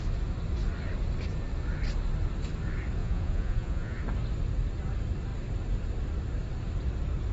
Taipei Botanical Garden, Taiwan - In the Park
In the Park, Sony PCM D50 + Soundman OKM II
台北市 (Taipei City), 中華民國